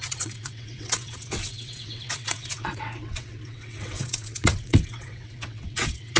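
Light taps, clicks and rustles of ribbon and paper being handled and positioned on a craft table, a few louder knocks near the end, over a steady low hum.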